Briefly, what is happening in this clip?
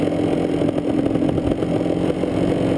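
KTM EXC two-stroke dirt bike engine under way at a steady cruise.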